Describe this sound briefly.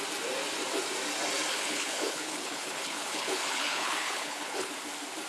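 Steady rain falling, a dense even hiss, with scattered louder drops ticking on a nearby surface.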